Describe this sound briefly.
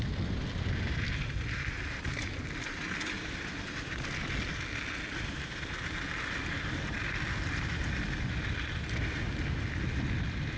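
Wind noise buffeting the microphone over the rolling rumble of a Diamondback Mission 2 mountain bike's tyres on a dirt trail on a downhill run. A few sharp clicks and rattles come from the bike.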